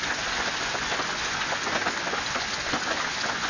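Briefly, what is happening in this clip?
Hailstorm: large hailstones pelting the house roof in a dense, steady clatter, a booming sound that does not let up.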